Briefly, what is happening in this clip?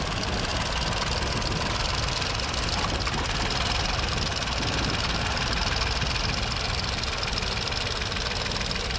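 The 2.6-litre three-cylinder diesel engine of a 1959 Nuffield Universal 3 tractor runs steadily under load while pulling a two-furrow trailed plough.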